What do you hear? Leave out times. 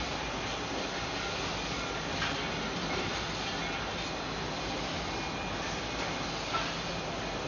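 Automatic case packing machine running: a steady mechanical hum and clatter from the pick-and-place head and conveyors, with a faint steady whine and a few short sharp clicks.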